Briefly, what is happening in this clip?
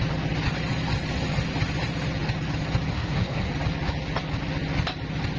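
Band sawmill machinery running steadily at idle with a low, constant hum while the blade is not cutting, with a few light knocks as the log is handled on the carriage.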